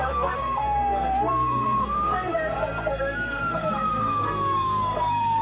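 Siren wailing, its pitch sliding slowly up and down with a few sudden jumps, under short snatches of police-radio voices and a steady low hum.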